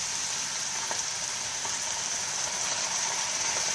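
Red onion and garlic sizzling steadily in olive oil in a frying pan as they soften, with smoked oyster mushrooms just added to the pan.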